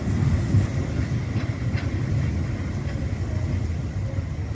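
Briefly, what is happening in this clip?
DB class 23 steam locomotive running light past and away tender-first, its wheels clicking over the rail joints.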